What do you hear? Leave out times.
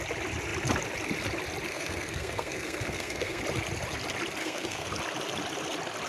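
Shallow stream running over stones in a steady rush, with a few short splashes and thuds as rubber boots wade through the water.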